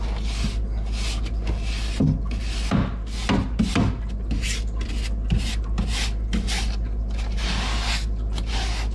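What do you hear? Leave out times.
A stiff hand brush scrubbing across the aluminium fins of an air handler's evaporator coil to clean off the dirt, in quick scratchy strokes that come in irregular runs. A few sharper knocks come along the way, over a steady low hum.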